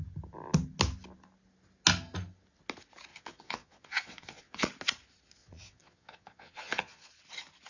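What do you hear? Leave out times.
Small cardboard boxes being handled and opened by hand.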